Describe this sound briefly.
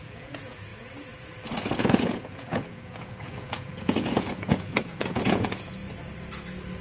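Hands fitting a plastic battery hold-down bar into the battery compartment of a kids' ride-on car.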